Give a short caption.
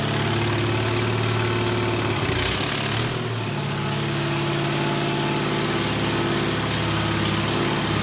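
1974 Case 646 garden tractor's engine running steadily, on its first run after years of not running and a replaced cracked oil pan.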